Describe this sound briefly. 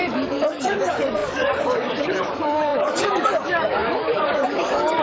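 Crowd chatter: many people talking over one another at close range, with no single voice standing out.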